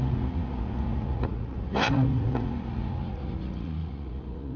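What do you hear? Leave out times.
Porsche 718 GT4's 4.0-litre flat-six through a Kline Innovation Inconel full exhaust with 200-cell catalytic converters, pulling hard with rising pitch and quick upshifts.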